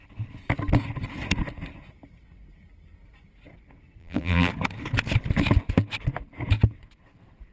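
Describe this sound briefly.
A boat hull banging over choppy waves, with splashing spray and wind buffeting the microphone.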